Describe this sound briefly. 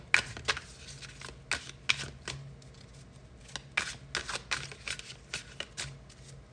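A deck of tarot cards being shuffled by hand: irregular snaps and flicks of the cards.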